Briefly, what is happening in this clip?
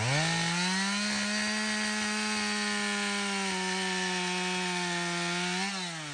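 Two-stroke chainsaw cutting through blocks of mulberry wood, running at full throttle in three long stretches and dropping back toward idle between them.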